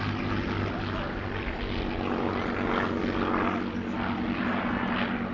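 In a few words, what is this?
propeller aircraft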